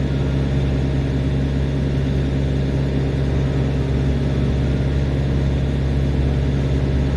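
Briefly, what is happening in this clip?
Steady diesel hum of a parked refrigerated tractor-trailer running, holding one even speed throughout.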